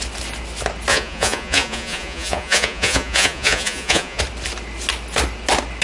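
A deck of tarot cards being shuffled by hand: short, sharp card-on-card slaps and flicks in an uneven run, a few a second.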